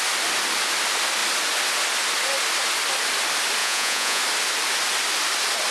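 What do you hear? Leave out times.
Loud, steady rush of a tall waterfall plunging down a cliff into a pool: an unbroken hiss, with little deep rumble.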